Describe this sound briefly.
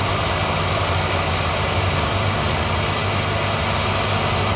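Diesel engines running steadily: a Caterpillar hydraulic excavator working as it digs soil and loads a tractor trailer, with a farm tractor idling alongside.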